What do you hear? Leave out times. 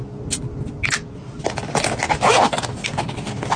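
Hands handling toiletries and a plastic-lined travel makeup case: irregular clicks, taps and crinkling as items are picked up and set in place.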